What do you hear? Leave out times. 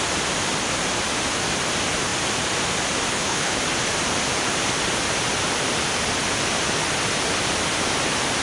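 Steady rushing wind noise from airflow over a camera mounted outside a jet aircraft in flight: an even hiss, strongest in the high range, with no change in level.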